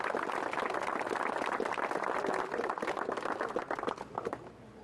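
Crowd applauding, a dense patter of many hands clapping that dies away about four and a half seconds in.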